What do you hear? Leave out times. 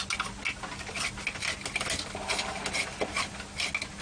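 Pliers and a screwdriver clicking, tapping and scraping on a nut and screw on a small sheet-metal power-supply case as the screw is being undone.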